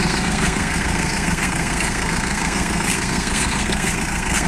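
Engine of a pickup-mounted borewell rig running steadily while the submersible pump is hauled up out of the bore, with faint irregular ticks above the engine.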